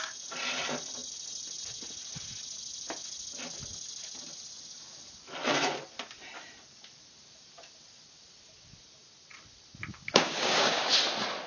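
Knocks and scrapes from a shooter moving about at a concrete shooting bench, sitting down and handling a rifle and cartridge box, over a steady high buzz in the first half. About nine and a half seconds in there is a louder sudden noise that rings on for over a second as it fades.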